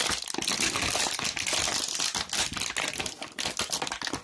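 Clear plastic wrapping around a wrestling action figure crinkling and crackling as it is handled and pulled open by hand. It stops abruptly near the end.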